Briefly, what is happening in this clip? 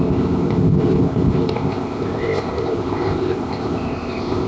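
Amusement-park background heard across a lake.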